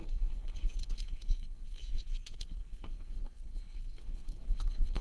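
Sea water dripping and splashing from a crab scoop net full of seaweed as it is swung and tipped into a plastic tub, with scattered clicks and a few knocks from the net and tub, over a steady low rumble.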